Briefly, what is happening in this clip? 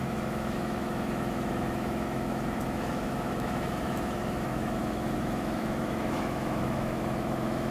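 Boat engine running steadily: a constant low drone with a few steady tones.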